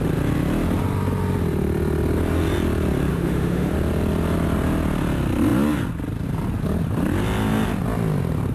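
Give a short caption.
Dirt bike engines running as the bikes ride a rough trail, the revs rising and falling over and over.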